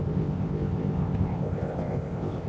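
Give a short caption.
Porsche 997 GT3 Cup race car's flat-six engine idling with a steady note.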